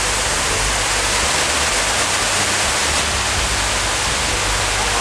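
Steady rush of falling water, an even hiss-like noise that drops slightly about halfway through.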